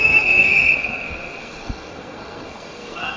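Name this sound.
whistle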